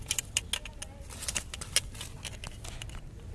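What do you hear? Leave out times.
A hooked fish thrashing as it is hauled out of the pond onto the muddy bank.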